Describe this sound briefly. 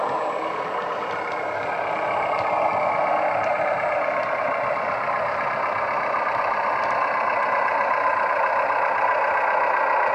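Sound decoder in an OO gauge GWR AEC railcar model playing its diesel engine sound through the model's small speaker.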